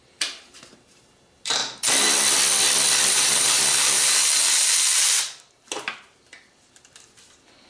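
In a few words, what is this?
cordless ratchet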